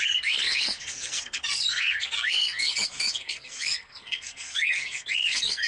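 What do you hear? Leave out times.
A flock of zebra finches calling continuously: many short, nasal chirps overlapping one another.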